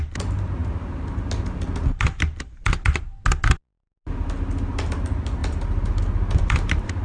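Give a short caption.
Typing on a laptop keyboard.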